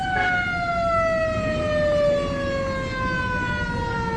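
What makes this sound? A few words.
siren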